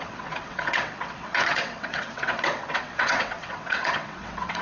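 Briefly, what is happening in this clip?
Small electric screwdriver backing screws out of a plastic toy car chassis: a faint motor hum under many irregular sharp clicks and ticks of the bit, screws and plastic.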